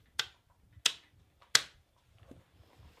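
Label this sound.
clicking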